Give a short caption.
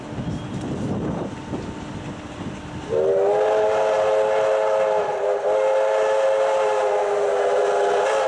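Victorian Railways K class steam locomotives working a train past at close range.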